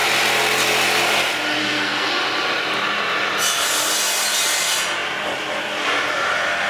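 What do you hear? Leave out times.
Jigsaw cutting continuously through a pressed ski blank (top sheet, core and base), sawing out the ski's outline.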